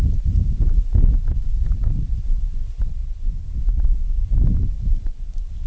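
Wind buffeting an open-air microphone: a loud, gusting low rumble with scattered soft pops.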